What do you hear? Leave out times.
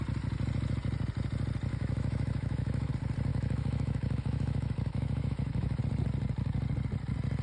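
CFMOTO 800NK's 799 cc parallel-twin engine idling steadily, heard close to its Euro 5 twin-outlet exhaust silencer.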